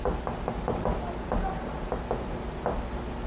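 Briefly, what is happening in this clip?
Chalk tapping and scraping on a blackboard as characters are written stroke by stroke.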